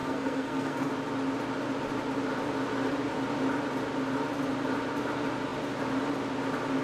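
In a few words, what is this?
spray gun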